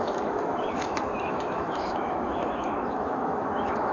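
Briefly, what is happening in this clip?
Steady rushing background noise picked up by a police body camera's microphone, with a few short clicks and knocks from the camera being handled as the wearer moves.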